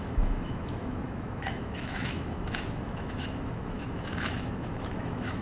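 Handwriting on paper: a series of short, scratchy strokes of the writing tip across the sheet. A soft low thump comes just under half a second in.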